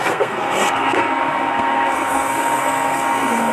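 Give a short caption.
Steady hiss of a gas burner heating a clay pitha pan.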